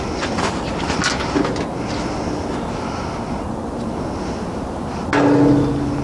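A sharp knock near the end, the loudest sound, followed by a low ringing tone that fades within about a second. Before it there is faint outdoor background and a single light click about a second in.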